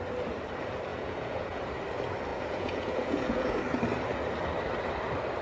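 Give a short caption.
OO gauge model train of passenger coaches running past on the track, a steady rattle of wheels on rail.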